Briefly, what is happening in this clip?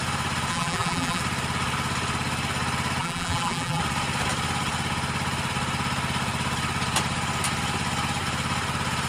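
Small gasoline engine on a Woodland Mills HM130MAX bandsaw mill running steadily without load.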